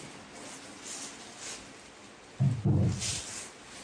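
A cardboard product box is handled and set down on a wooden table, making a loud thump and scrape about two-thirds of the way through, with light rustling of packaging around it.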